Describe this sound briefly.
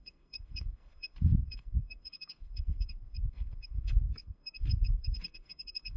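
Metal detector giving short high beeps in quick runs over a target in a freshly dug hole, among low thumps and rustling from digging in the soil. The target is a horse-harness ornament.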